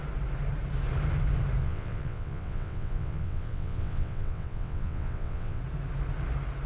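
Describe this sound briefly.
Steady car-cabin noise while driving on a rain-soaked road.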